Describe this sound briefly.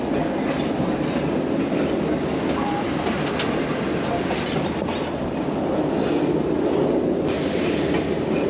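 Park train passing below, a steady rumble with clattering wheel clicks.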